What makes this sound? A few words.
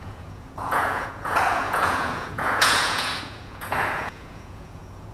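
table tennis ball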